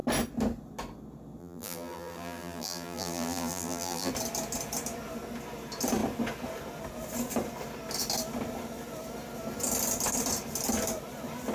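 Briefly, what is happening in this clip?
Electric hand mixer creaming softened butter and sugar in a stainless steel bowl.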